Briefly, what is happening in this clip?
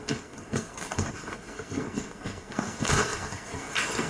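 Cardboard packaging being handled as a large box is unpacked: scattered rustles and light taps.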